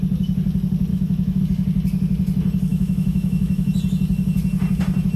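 A London single-deck bus's rear-mounted diesel engine running loudly and steadily at idle, heard from the back seats as a deep throb with a fast, even pulse, motorbike-like.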